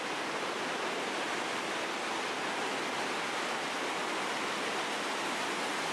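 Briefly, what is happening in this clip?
Loud, steady rush of a river in flood, its churning brown whitewater swollen by heavy rain.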